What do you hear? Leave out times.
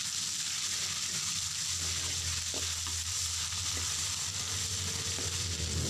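Fried rice sizzling in a wok as a metal spatula stirs it, scraping and clicking against the pan.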